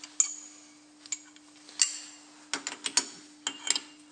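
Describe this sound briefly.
Steel chuck key clicking and clinking against a lathe's independent-jaw chuck as it is fitted into a jaw screw and turned to adjust a jaw while truing the work. There are a few scattered sharp metal clicks with a short ring.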